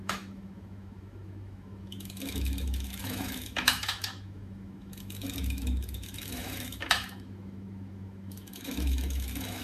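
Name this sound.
magnet engine mechanism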